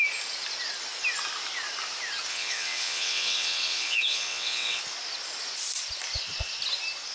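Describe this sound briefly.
Small woodland birds singing: many short, high chirps and trills throughout, over a steady high hiss of forest ambience.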